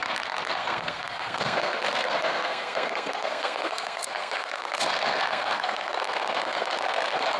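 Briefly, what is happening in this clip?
Fireworks display with many shells bursting at once, a dense, continuous rattle of rapid pops and crackles without let-up.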